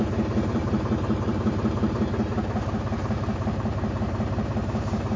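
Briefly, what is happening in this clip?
Linde H 30 forklift engine idling steadily with an even, fast pulsing beat.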